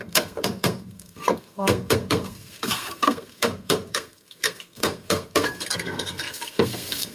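Hammer and pry bar knocking at clipped-in metal fittings on a bus's steel roof beam: sharp metallic knocks in short quick runs of several strikes, as the clips are worked loose.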